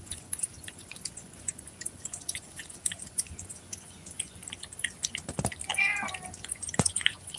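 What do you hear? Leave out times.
Kittens and an adult cat eating wet cat food from a plate: faint, wet chewing clicks throughout.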